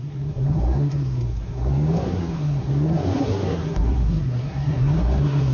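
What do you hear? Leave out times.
Car engine revved in repeated short throttle blips through an HP Performance twin-tip aftermarket exhaust.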